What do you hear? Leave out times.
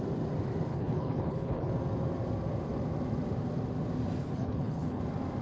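A steady low rumbling noise with a faint hum in it, unchanging throughout.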